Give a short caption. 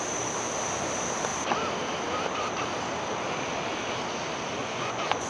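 Steady high-pitched trill of insects over a light outdoor background.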